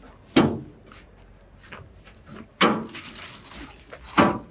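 Three sharp metallic clanks from the steel doors of a shipping container being swung open, each ringing briefly.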